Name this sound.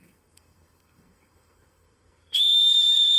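dog whistle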